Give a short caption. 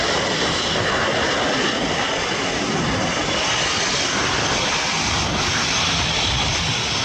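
Boeing 737's twin jet engines at takeoff thrust through the takeoff roll, rotation and lift-off: a steady, loud rush of engine noise.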